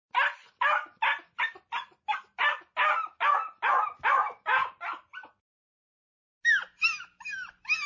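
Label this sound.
puppy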